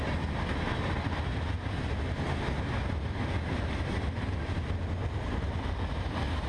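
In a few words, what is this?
freight train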